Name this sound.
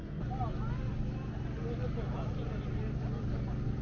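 engine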